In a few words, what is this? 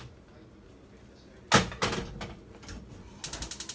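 gas stove igniter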